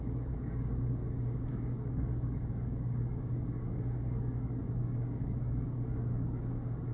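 A steady low mechanical hum with a low rumble beneath it, unchanging throughout, with no distinct events.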